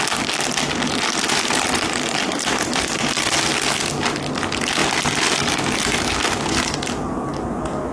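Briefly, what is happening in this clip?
Thin clear plastic bag crinkling and rustling in irregular bursts as hands slide a plush panda sleep mask out of it.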